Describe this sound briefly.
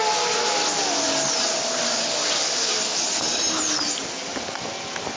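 Outdoor background: a distant motor's whine, slowly falling in pitch.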